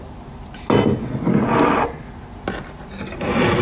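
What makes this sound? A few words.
cutlery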